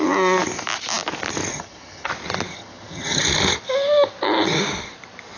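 A boxer dog breathing noisily through her nose and giving a few short whines, with some soft clicks.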